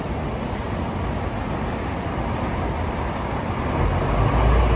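Fire engine's diesel engine rumbling over steady street noise, growing louder about four seconds in as the rig pulls out of the firehouse bay.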